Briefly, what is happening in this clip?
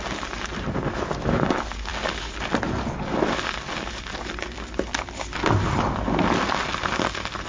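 Hands crushing and raking through a tray of crumbled gym chalk: a continuous soft crunching and crumbling of powder and small lumps, with irregular sharper crunches as pieces break between the fingers.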